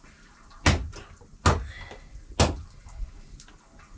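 Three heavy, sharp knocks on something hard, the first about a second in and the others under a second apart.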